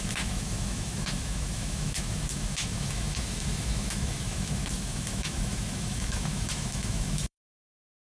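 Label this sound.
campfire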